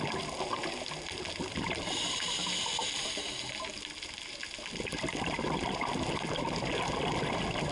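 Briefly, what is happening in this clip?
Scuba regulator breathing heard underwater: long bubbling exhales alternating with short hissing inhales, about four breaths.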